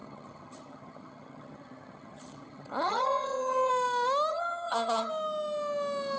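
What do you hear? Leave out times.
Fire truck siren sounding as the rig passes.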